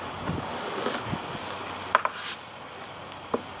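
Hands handling a hard plastic cooler as it is tipped onto its side: faint rubbing and shuffling with a few light clicks, against a low outdoor background hiss.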